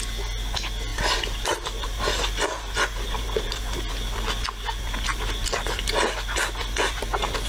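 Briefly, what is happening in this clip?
Close-up slurping and chewing of rice noodles and soup.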